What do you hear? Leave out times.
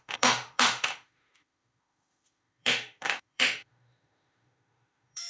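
Hand leatherworking tools on leather: light clicks.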